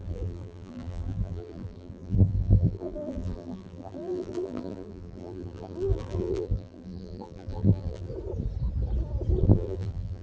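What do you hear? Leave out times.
Domestic fancy pigeons cooing, a series of low wavering coos, over a steady low rumble.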